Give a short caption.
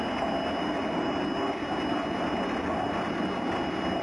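JZC350 drum concrete mixer running: a steady, loud mechanical noise with a thin high whine held over it.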